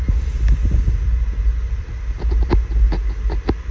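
Low, throbbing rumble of a handheld phone being moved about, with a few sharp clicks or taps in the second half.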